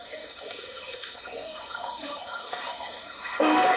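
Low sizzle and hiss of a spiced tomato-onion gravy cooking in a steel pot over a wood fire as broken pieces of rotlo flatbread are tipped in. About three and a half seconds in, one sharp metallic clang with brief ringing as the steel bowl knocks against the pot.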